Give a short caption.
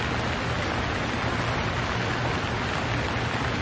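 Steady rain falling, an even hiss without breaks.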